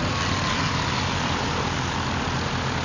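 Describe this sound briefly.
Light single-engine propeller aircraft taking off one after another.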